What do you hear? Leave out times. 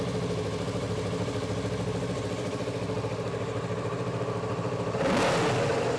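2024 Kawasaki Ninja 650's parallel-twin engine idling steadily through its stock under-belly exhaust.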